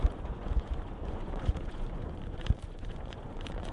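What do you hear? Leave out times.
Mountain bike rattling and clattering over a rough dirt and stony trail, heard through a front-mounted camera, a dense run of small knocks with tyres crunching on loose ground.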